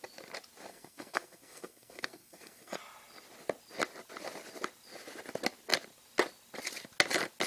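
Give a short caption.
Handling noise: fabric rubbing and brushing against the camera's microphone as it is carried, heard as irregular crackling and rustling.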